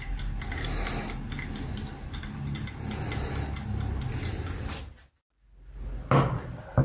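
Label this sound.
kitchen timer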